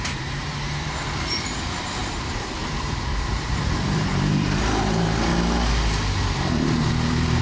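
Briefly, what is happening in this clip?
City road traffic: a steady low hum of engines.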